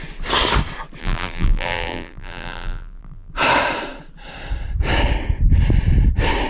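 A person panting hard, quick rhythmic breaths a little under two a second, out of breath from wading through deep snow without snowshoes. A low rumble joins about four and a half seconds in.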